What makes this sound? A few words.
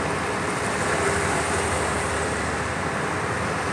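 traffic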